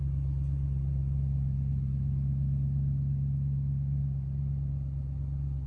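A 2002 Maserati Cambiocorsa's 4.2-litre V8 idling steadily through its tuned aftermarket exhaust, a low even rumble. It gets a little quieter from about four seconds in.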